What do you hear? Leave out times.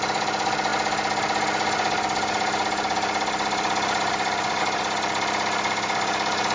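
Horizontally opposed twin-cylinder model steam engine, built from two Mamod SE3 engines, running on steam at a steady speed.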